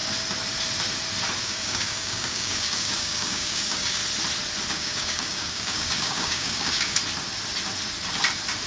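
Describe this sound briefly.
Factory machinery running.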